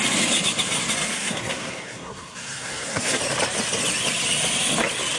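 Two R/C monster trucks racing flat out, their electric motors and gearing giving a high whine that climbs in pitch as they accelerate. Scattered clicks and knocks come from the trucks running over the dirt and ramps.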